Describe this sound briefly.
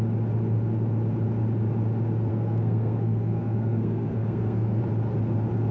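Cabin noise of a Pilatus PC-12 in flight: its single Pratt & Whitney PT6A turboprop engine and propeller give a loud, steady low drone with a strong low hum.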